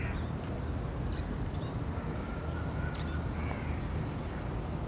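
A few faint bird calls, short and arching, near the start and again about four seconds in, over a low steady rumble.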